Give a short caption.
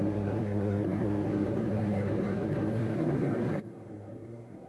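Twin Austro AE300 turbo-diesel engines of a Diamond DA42-VI in cruise, heard from inside the cabin as a loud, steady drone with a low hum.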